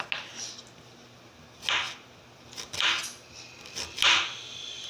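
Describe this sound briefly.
Kitchen knife slicing garlic on a wooden cutting board.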